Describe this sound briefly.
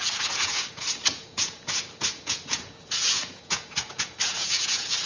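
A sponge rubbed back and forth over the wet paper of a photocopy (Xerox) transfer, scrubbing the softened paper backing away so that only the toner image stays on the ground.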